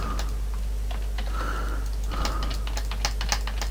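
Irregular clicks of a computer keyboard and mouse, with a quick run of clicks from about two and a half to three and a half seconds in, over a faint steady low hum. A few faint short tones also recur about once a second.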